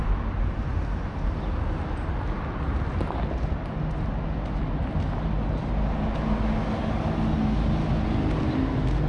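Street ambience with road traffic: a motor vehicle's engine hum grows louder over the second half.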